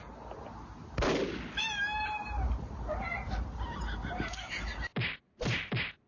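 A plastic trigger spray bottle squirting once, a sudden hiss that trails away, followed by a short wavering nasal cry. Short choppy bursts of sound come near the end.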